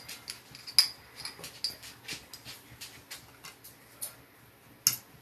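A metal fork clinking and scraping against a small glass jar while fishing out a sardine: a run of light clicks, with sharper clinks about a second in and again about five seconds in.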